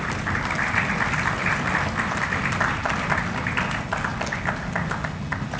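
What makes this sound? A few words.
applause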